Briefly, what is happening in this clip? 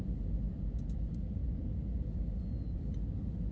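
Steady low rumble of engine and airflow noise inside the cabin of an Airbus A320 airliner on approach, heard from a window seat over the wing, with a faint steady hum above it.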